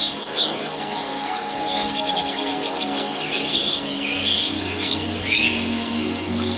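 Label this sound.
birds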